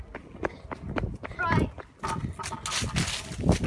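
Stunt scooter wheels rolling fast over paving slabs: a steady low rumble with irregular sharp clacks as the wheels cross the joints.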